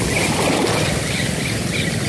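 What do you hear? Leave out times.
Small waves breaking and washing up a sand beach.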